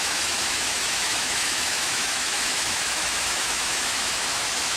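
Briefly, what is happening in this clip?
Small cascade waterfall pouring over rocks into a pond.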